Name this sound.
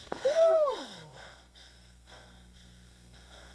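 breathing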